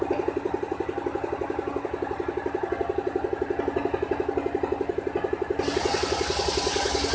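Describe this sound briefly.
Engine-driven circular saw of a mobile sawmill running steadily.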